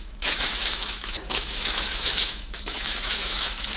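Stiff white wrapping paper from a Chanel box crinkling and rustling as it is handled, unfolded and pulled out by hand, in a run of many small crackles with a few brief pauses.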